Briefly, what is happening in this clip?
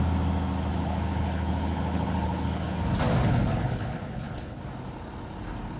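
Front-loader garbage truck's engine revving to drive the hydraulic forks as they lift a dumpster over the cab, with two long loud crashing surges as the garbage pours into the hopper and sharp knocks as the bin is shaken out.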